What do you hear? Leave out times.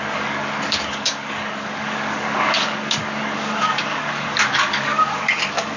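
A knife cutting and peeling a ripe mango: scattered light clicks and taps of the blade, a dozen or so, some in quick pairs, over a faint steady hum.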